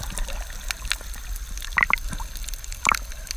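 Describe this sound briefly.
Underwater sound picked up by a camera held beneath the surface: a steady, muffled low rumble of moving water with many scattered sharp clicks and crackles.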